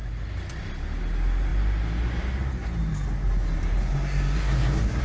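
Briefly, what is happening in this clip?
Diesel vehicle driving, its engine and road rumble heard from inside the cab.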